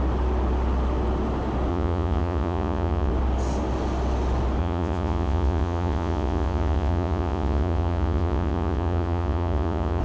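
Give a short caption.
Steady, loud hum and rumble of electric trains standing at a station platform.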